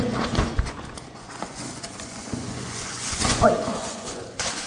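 A plastic carrier bag rustling as it is pulled out of an insulated delivery backpack, with irregular knocks and clicks of handling.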